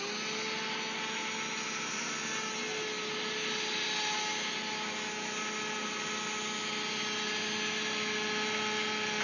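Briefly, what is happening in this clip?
Battery-powered bubble toy's small motor and fan whirring.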